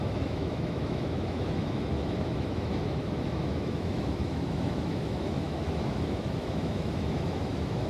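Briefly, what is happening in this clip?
Steady rushing background noise of an underground metro station with escalators running.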